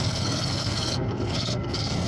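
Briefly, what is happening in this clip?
A turning tool cutting into a spinning walnut crotch bowl blank on a wood lathe makes a steady hissing scrape as shavings come off, over the low hum of the lathe.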